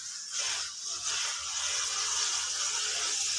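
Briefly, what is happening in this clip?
Water running from a garden hose onto a dog being bathed and the wet concrete, a steady hiss and splash.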